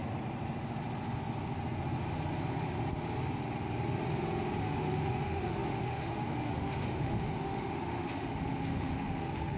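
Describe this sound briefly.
Fahr M44 self-propelled combine harvester's engine running steadily as the machine moves slowly.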